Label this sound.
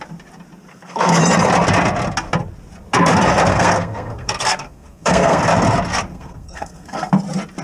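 bottles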